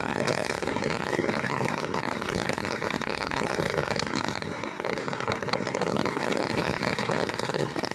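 A long string of firecrackers going off in a rapid, continuous crackle of bangs, which thins out and dies away near the end.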